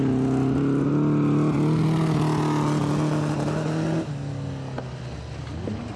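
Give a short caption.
Bilcross race cars on a gravel and dirt track, engines revving hard and easing off through the corners.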